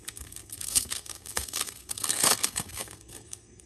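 A foil trading-card pack wrapper torn open and crinkled by hand: dense crackling, loudest about a second in and again around two and a half seconds in, dying away near the end.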